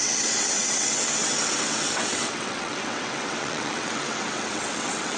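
CNC lathe running with a steady mechanical hum. Over it a high hiss of spray runs for the first two and a half seconds and then cuts off, with a single short click about two seconds in.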